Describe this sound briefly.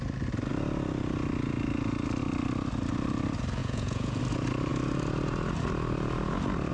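Yamaha dirt bike engine running under way, its pitch rising and falling several times as the throttle is worked.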